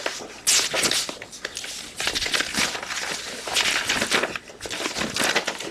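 Sheets of paper rustling and crinkling as pages of a stack of documents are turned over one after another, with a sharper rustle about half a second in.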